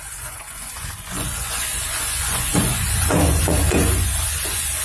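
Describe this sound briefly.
A wooden spatula stirring and scraping a grated coconut and jaggery filling in a nonstick kadai, with irregular knocks against the pan.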